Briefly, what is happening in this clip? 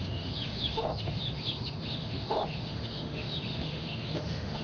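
A brood of chicks peeping rapidly and without pause, many short high calls overlapping, as they call after the mother hen who has gone up to roost in a tree.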